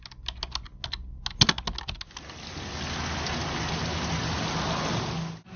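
Quick irregular clicks like keys being typed on a keyboard for about two seconds, then a steady hiss until a brief break near the end.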